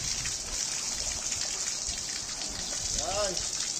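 Water running steadily from the taps of an outdoor multi-tap washing station and splashing into its basin as people wash their hands.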